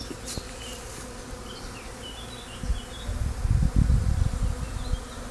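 Honeybees buzzing steadily around the hive: a swarm just moved into its new hive. A low rumble comes in about three seconds in and fades out about a second and a half later.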